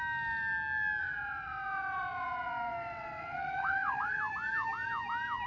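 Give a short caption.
Approaching fire engine siren.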